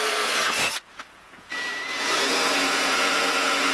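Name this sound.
drill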